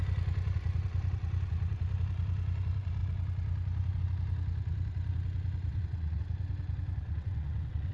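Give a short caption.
BMW F 850 GS motorcycle's 853 cc parallel-twin engine idling steadily, with a deep, even exhaust note and no revving.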